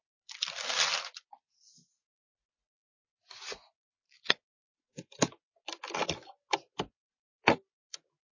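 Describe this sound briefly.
Computer parts being unpacked and handled.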